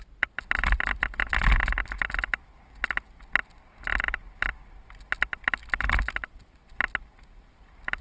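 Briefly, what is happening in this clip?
Cyclocross bike clattering down a rough dirt singletrack: tyres crunching over gravel and loose stones.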